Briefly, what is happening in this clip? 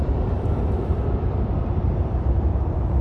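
A vehicle on the move: a steady low rumble of engine and road noise.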